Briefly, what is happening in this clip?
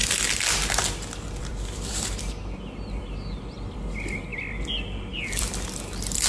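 Thin plastic wrappers of individually packed Lotus Biscoff cookies crinkling and tearing as they are pulled open by hand.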